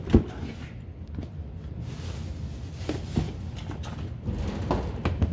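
Belongings being handled and sorted into a plastic storage tub: a plastic bag rustling, with several knocks and clunks of items, the loudest about half a second in.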